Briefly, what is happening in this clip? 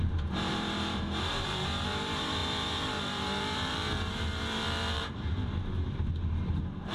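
Aston Martin V8 Vantage GT4 race car's V8 engine heard from inside the cockpit at racing speed, its revs climbing through the gears and falling away several times as the driver lifts and brakes for corners.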